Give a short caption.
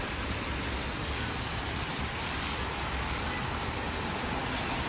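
Steady rain falling on streets mixed with city traffic on wet roads: tyres hissing through water and engines rumbling as cars pass.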